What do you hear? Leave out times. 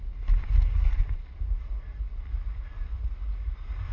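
Wind buffeting the camera microphone during a fast downhill run on snow.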